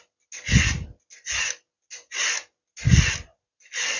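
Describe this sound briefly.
Vegetable peeler scraping down a raw carrot: more than a dozen short rasping strokes in quick succession as the skin is stripped off.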